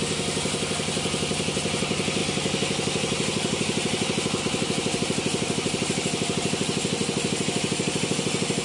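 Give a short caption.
Horizontal band sawmill running steadily as its band blade saws through a teak log.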